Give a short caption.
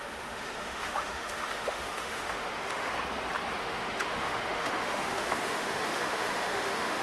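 Creek water rushing over a small rock-ledge cascade.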